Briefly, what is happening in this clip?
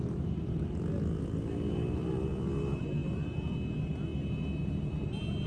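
Many motorcycle engines running together close by, with some revving, and voices shouting over them. A high steady tone sounds on and off.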